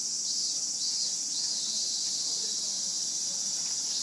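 A loud, steady, high-pitched chorus of insects shrilling without a break.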